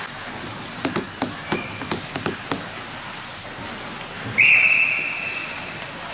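Referee's whistle: one sharp blast a little past the middle, fading over about a second. A quick run of sharp knocks comes a couple of seconds before it.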